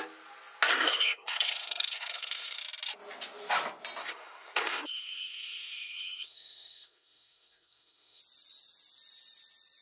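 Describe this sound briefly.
Metal lathe cutting steel: a steady high hiss of the tool with a thin machine whine.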